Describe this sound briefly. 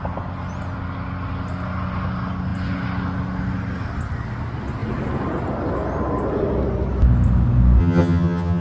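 Road traffic passing.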